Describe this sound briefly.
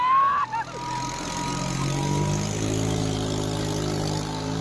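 Tractor diesel engine running hard under load.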